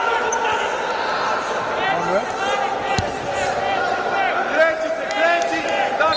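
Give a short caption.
Several voices shouting, echoing in a large, mostly empty sports hall, over scattered thuds and slaps of a Greco-Roman wrestling bout on the mat.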